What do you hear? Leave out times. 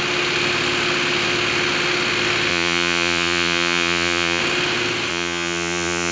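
Claas Jaguar self-propelled forage harvester running under load while chopping silage corn, with the tractors pulling its silage trailers alongside. It makes a steady machine drone with a held whine and a low, regular pulsing.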